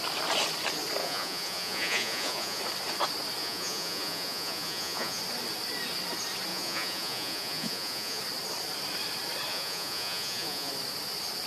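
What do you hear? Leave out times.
Steady high-pitched drone of insects, with a scattered handful of short clicks and small chirps over it.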